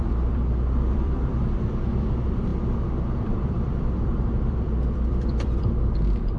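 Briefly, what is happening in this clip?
Alfa Romeo Giulietta 1.75 TBi turbocharged four-cylinder petrol engine running steadily under way, heard inside the cabin along with road noise.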